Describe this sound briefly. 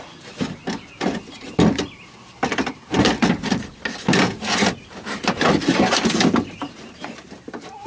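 Steel window regulator of a 1991 Ford F-150 being wrestled out of the door shell: irregular scraping, clanking and rattling of metal on metal.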